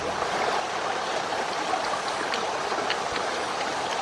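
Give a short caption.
Steady rush of flowing stream water, with scattered small clicks and mouth sounds from oysters being eaten off the shell.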